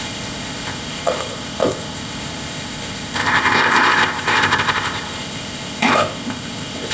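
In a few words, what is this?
pots and pans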